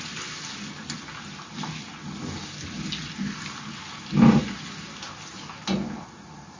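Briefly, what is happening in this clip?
Chopped onions frying softly in palm oil in a nonstick pan, a faint crackling sizzle with the scrape of a silicone spatula stirring through them.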